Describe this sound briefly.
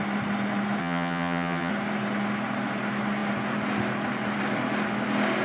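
Hook truck's engine running steadily while it powers the Palfinger hooklift lifting a loaded roll-off dumpster off the ground.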